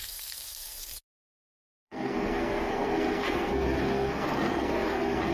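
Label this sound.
hose spray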